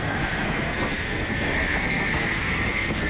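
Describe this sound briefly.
Electric go-kart being driven on a smooth concrete indoor track, its tyres squealing again and again over a steady rumble.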